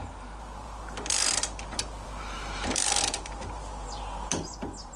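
Ratchet head of a socket wrench being worked on the rear axle's spring-plate nylock nuts: two short bursts of rapid ratchet clicking about a second and a half apart, with a few light metal clicks between.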